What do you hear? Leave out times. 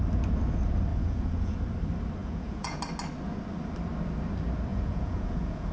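Kitchenware clinking.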